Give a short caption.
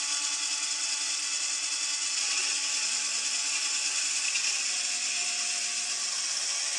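Light plastic clicks and handling noises from a toy RC car being fitted back together.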